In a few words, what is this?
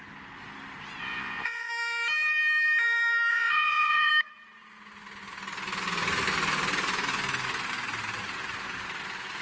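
fire engine siren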